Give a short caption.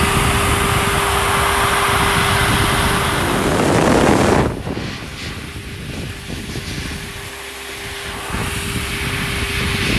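Dog grooming blow dryer running.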